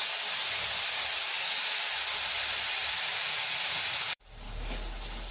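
Wet ground spice paste hitting hot oil in a steel kadai: a loud, steady sizzling hiss that cuts off abruptly about four seconds in, followed by softer sizzling as the paste is stirred near the end.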